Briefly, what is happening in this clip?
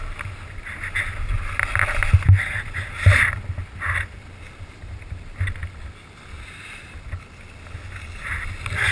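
Skis hissing and scraping over chopped-up packed snow during a downhill run.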